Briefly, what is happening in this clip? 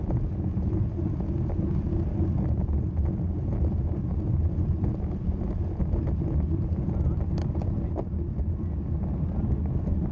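Wind rushing over the microphone of a road bike ridden at speed, a steady low rumble.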